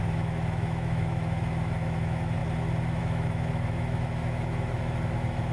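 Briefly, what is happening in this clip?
Cessna 172's piston engine and propeller droning steadily in level cruise flight, heard from outside the cabin with steady wind rush over the camera.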